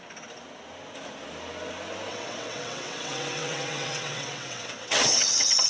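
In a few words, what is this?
car crash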